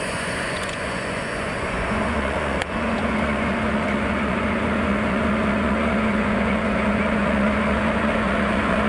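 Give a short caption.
DE10 diesel-hydraulic locomotive's V12 diesel engine running steadily.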